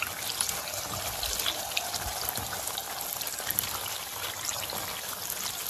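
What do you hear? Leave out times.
Pieces of yeasted dough deep-frying in hot peanut oil in a pan: a steady, low sizzle with many small crackles scattered through it.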